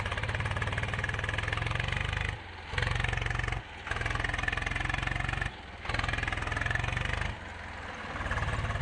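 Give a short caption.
Swaraj tractor's diesel engine running steadily as it pulls a trolley over a sandy track.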